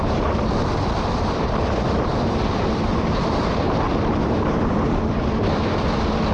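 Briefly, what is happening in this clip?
Motorcycle engine running at a steady cruise with heavy wind rush on the microphone; the engine hum holds an even pitch under the wind.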